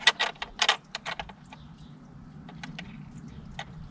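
Small metal clicks and clinks of a snap hook being clipped onto a metal ring on the underwater drone's eye bolt, securing the tether line so it takes the drone's weight. There is a quick run of clicks in the first second or so, then a few scattered ticks.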